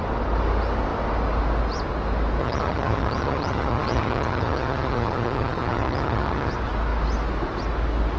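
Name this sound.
bird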